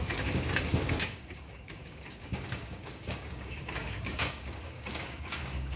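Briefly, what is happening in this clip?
Irregular sharp metal clicks and knocks from the steel safety leg of a lift platform riding along its steel frame as the platform is raised, over a steady low hum.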